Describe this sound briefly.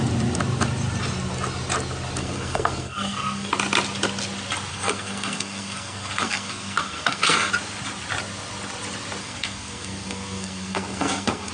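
Light, irregular clicks and taps of small hard objects being handled, over a faint low hum.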